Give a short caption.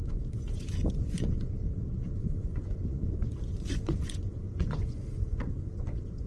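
Sounds from a kayak on the water: a steady low rumble with many short clicks and knocks scattered through, some coming in quick clusters.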